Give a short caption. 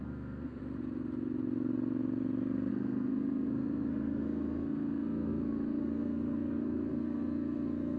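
Ducati Monster 1100's air-cooled L-twin engine running at cruising speed on the road, heard from the rider's seat.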